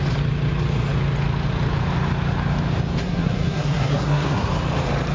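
Lawn tractor engine running steadily at a constant speed, close by.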